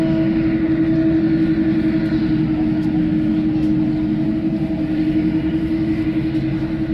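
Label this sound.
airplane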